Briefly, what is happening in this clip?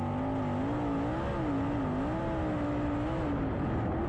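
410 sprint car's V8 engine heard from on board, running hard, its pitch rising and falling again and again as the car lifts into the turns and accelerates out of them.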